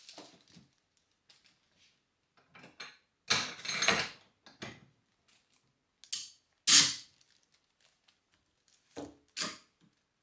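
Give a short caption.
Handling noise of a clamp-up: scattered clicks, knocks and rustles as wax paper is handled and bar clamps are set and tightened on a board.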